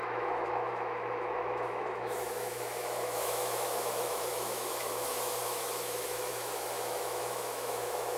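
Steady background hum and hiss with a constant mid-pitched tone, like a running machine. A brighter, higher hiss joins about two seconds in.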